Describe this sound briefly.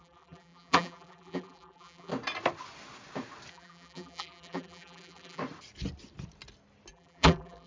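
Meat cleaver chopping a whole raw chicken on a thick chopping block: irregular sharp chops.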